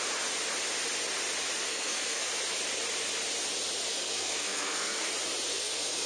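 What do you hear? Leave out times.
Zenith STOL CH750 light aircraft in cruise: the engine and propeller drone steadily under a loud, even rush of wind noise on the camera.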